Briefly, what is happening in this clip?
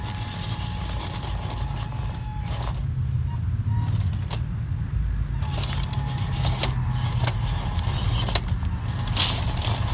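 WPL C24 RC crawler truck climbing loose rock: the faint steady whine of its small electric motor and gearbox, over scattered clicks and scrapes of tyres and stones shifting.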